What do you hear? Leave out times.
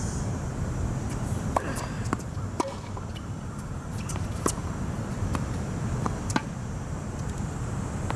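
Tennis rally on a hard court.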